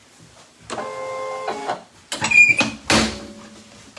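Clamshell heat press being closed down onto a towel for a pre-press. A short steady mechanical whir and some rattling lead up to a sharp metallic clunk about three seconds in, which rings briefly as the press locks shut.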